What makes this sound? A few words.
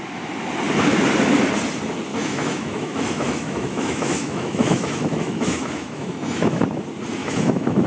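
freight train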